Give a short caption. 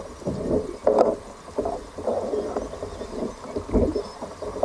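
Water sloshing and splashing irregularly against a sea kayak, in uneven surges, with low rumbling underneath.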